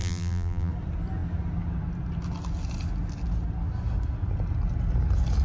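Biting into and chewing a crisp fried churro: a short crisp crunch-like noise at the start, then faint crunching while chewing. Under it runs a steady low rumble inside a car.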